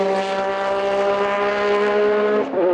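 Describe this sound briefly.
Lotus 97T's 1.5-litre Renault turbocharged V6 accelerating hard: the note climbs and falls back through several upshifts.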